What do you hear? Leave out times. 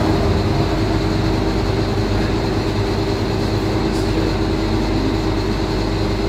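A steady low mechanical hum with a couple of held tones, like a motor or engine running.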